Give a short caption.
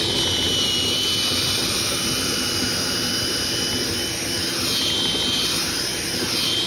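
Dryer vent cleaning equipment running.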